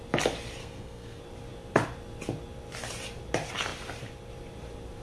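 A metal spoon clicking and scraping against a plastic bowl while mixing flour, sugar, margarine and egg yolk into a crumbly dough. About half a dozen faint, separate clicks and scrapes.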